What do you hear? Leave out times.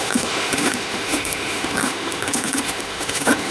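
Hand carving gouge cutting a hollow into a small block of wood: a run of short, irregular scraping cuts.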